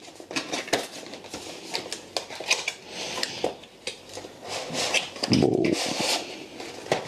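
Cardboard packaging handled and opened by hand: irregular scrapes, rustles and clicks as the box flap is opened and the inner cardboard tray slides out.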